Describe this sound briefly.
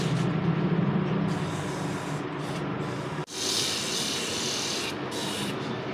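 Rotor shaft of a 3 HP electric motor turned by hand in its freshly fitted bearings, a steady rubbing whir.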